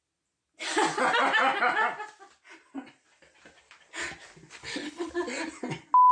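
A burst of laughter in quick pulses, then scattered giggles, and near the end a steady high bleep tone cuts in.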